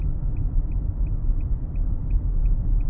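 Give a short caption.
Steady road and engine rumble inside a moving Nissan sedan's cabin.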